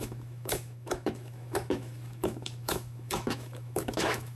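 A lump of white slime being pressed and kneaded by hand, giving a run of sharp, irregular clicking pops, a few each second, that stop shortly before the end.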